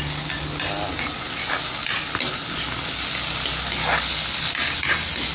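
Chopped tomatoes sizzling in hot oil in a metal wok with sautéed garlic, onion and ginger, stirred with a metal ladle that scrapes and clicks irregularly against the pan.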